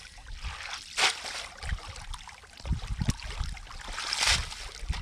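Shallow river water splashing and sloshing in short bursts as a wet cast net is dipped and swished in it, three or four times, with a few low thumps among them.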